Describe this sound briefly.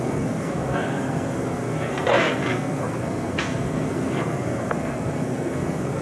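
Steady low room hum.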